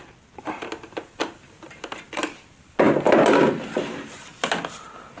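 Hard plastic parts of an Ultenic FS1 cordless stick vacuum being handled and fitted together, unpowered: a scatter of small clicks and knocks, with a louder clatter of knocks about two and a half seconds in.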